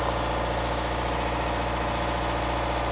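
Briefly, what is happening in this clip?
A boat's engine drones steadily, heard inside the cabin, with a few sharp clicks and knocks as a plastic case, a stainless travel mug and plastic containers are handled.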